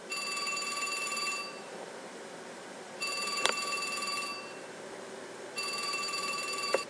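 A telephone ringing three times, each ring about a second long with a pause of about a second and a half between, followed by a sharp click near the end.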